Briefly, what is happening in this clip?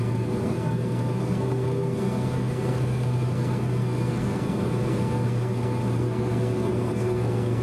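Cabin noise of a Boeing 767-300ER jet airliner taxiing: its engines' steady hum and rush with a constant whine.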